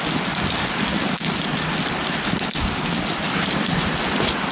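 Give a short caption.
Small kindling fire of twigs and dry grass crackling as it catches.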